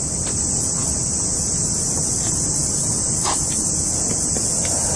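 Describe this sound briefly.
Steady high-pitched insect chorus droning in the woods.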